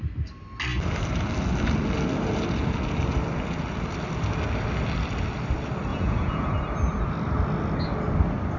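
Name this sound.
outdoor ambience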